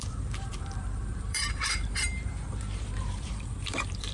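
Utensil clinking against a cooking pot while a curry is stirred. There are several sharp clinks, a cluster about one and a half seconds in and another near the end.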